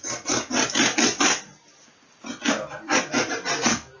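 Scissors cutting through packing tape on a cardboard box: quick scraping, rasping strokes in two runs, with a short pause between them.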